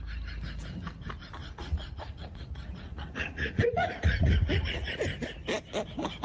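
A person laughing in short snickers, louder from about halfway through, over scattered clicks and rustling.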